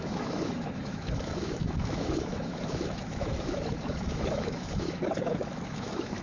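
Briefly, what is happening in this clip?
Water pouring and trickling as the flooded boat is drained, under a steady noisy background.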